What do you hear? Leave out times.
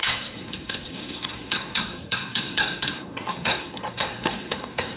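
Wire whisk beating semolina cake batter in a ceramic bowl. The wires clink against the bowl.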